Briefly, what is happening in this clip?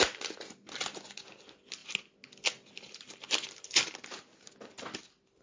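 A foil trading-card pack (Adrenalyn XL football cards) being torn open and crinkled by hand, in irregular crackles and rips.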